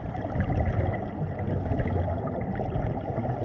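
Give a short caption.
Scuba divers' regulator exhaust bubbles heard underwater.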